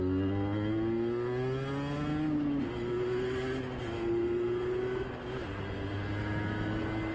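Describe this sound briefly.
Junak Furious 50's 50 cc single-cylinder two-stroke engine, a copy of the Minarelli AM6, running under way. The revs hold steady for stretches and rise and fall with throttle and gear changes.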